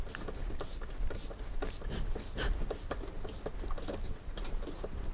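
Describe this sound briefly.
Irregular small clicks and taps of a screwdriver and hands working on the plastic front bulkhead of a Tamiya MF-01X RC car chassis, driving in the screws that hold the front suspension arms.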